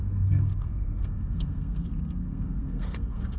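Aluminium foil sandwich wrapper crinkling as it is handled, over a steady low hum inside a parked car.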